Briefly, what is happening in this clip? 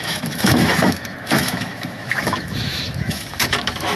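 Wet fishing net being hauled hand over hand into a small boat, with dripping water, mesh rustling and small knocks.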